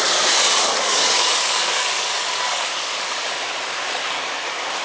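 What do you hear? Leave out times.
An electric multiple unit passes by on the line.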